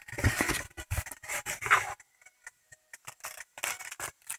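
A cardboard box being opened and its contents handled: scraping and rustling of cardboard, paper and wrapped snacks. It is busy for about two seconds, then only a few faint crinkles.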